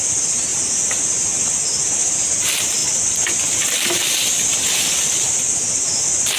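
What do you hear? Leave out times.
Dry leaf litter and bamboo poles rustling and scraping in bursts as the poles are handled.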